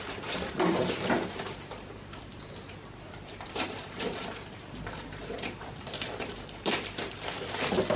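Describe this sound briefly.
Clear plastic packaging rustling and crinkling in irregular bursts as it is handled and cut open with scissors, with a few sharp knocks and clinks.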